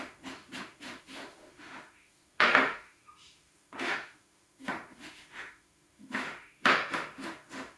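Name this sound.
knife chopping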